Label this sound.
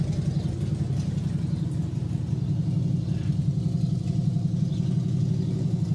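motorcycle engine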